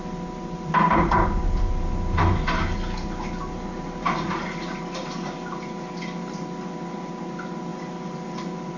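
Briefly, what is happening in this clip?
Kitchen work at the stove: a few sharp metal knocks and clatters of pots, lids and a flat metal grater being handled, with two stretches of rushing noise, over a steady electrical hum.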